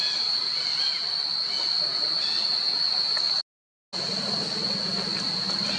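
Forest insect chorus: a steady, loud, high-pitched drone, with faint short chirps over it. It cuts out for half a second about three and a half seconds in.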